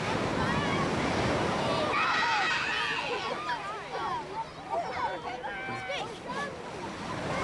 sat on a beach - recorded on Burton Bradstock beach in Dorset. Near to waves crashing onto beach with kids screaming and laughing, and a little tears.
4 August 2011, ~15:00